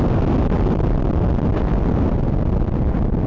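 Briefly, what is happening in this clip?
Explosive demolition of a tall concrete silo: a loud, steady, deep rumble as the charges go off and the structure begins to collapse.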